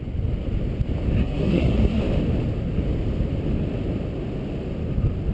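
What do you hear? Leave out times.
Wind noise on the microphone of a pole-mounted camera on a paraglider in flight: a steady low rushing.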